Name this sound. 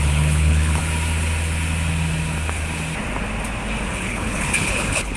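hum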